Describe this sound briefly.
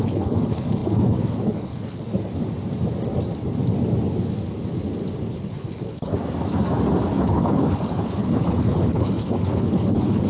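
Thunderstorm.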